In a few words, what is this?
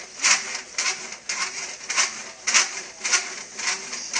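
baby jumper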